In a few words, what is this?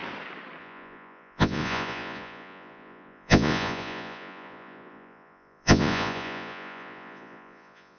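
rifle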